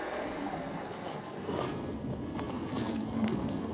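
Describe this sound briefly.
Axial SCX10 III RC crawler's electric motor and gears whining, rising and falling in pitch as it drives through mud, across several edited clips.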